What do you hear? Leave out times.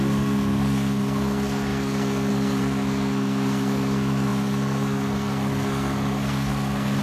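Outboard motor of a small inflatable boat running at a steady, unchanging speed, with a constant hiss of rushing water under it.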